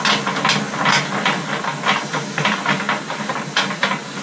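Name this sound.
workbench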